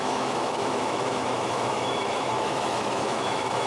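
Steady, even background noise with a faint hum, with no distinct events.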